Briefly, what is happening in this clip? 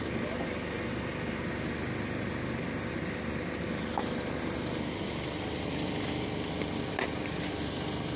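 Cricket bat striking the ball in net practice.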